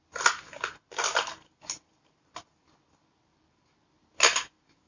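Clear plastic makeup pouch crinkling and rustling as cosmetics are handled and packed into it, in about five short bursts with silent gaps between.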